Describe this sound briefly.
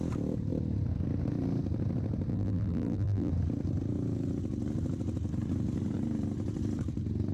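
Off-road motorcycle engine running under load at low trail speed, the revs rising and falling, with brush scraping and clattering against the bike.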